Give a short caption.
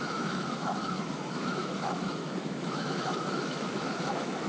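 Wind and sea noise on the microphone of a rod-mounted camera.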